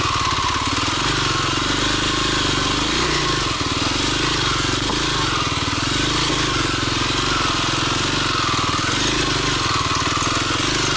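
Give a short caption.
Motorcycle engine running while ridden off-road, its revs rising and falling with the throttle.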